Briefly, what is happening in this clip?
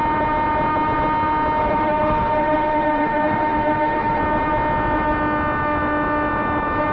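Electric motor and propeller of a Sonicmodell AR Wing RC flying wing, heard from its onboard camera in flight: a loud, steady, multi-toned whine that drifts slightly lower in pitch, over a rushing noise of air on the microphone.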